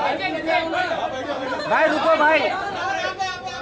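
Chatter of several voices talking and calling out over one another: photographers shouting to the person they are shooting.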